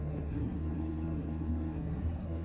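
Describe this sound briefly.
Optare Versa single-deck bus heard from inside the saloon while under way: its engine and drivetrain tone rises and falls several times as the bus speeds up and slows, over a steady low rumble. A few short knocks and rattles come through.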